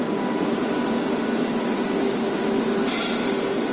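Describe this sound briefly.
Steady mechanical noise with several held tones, like machinery running continuously.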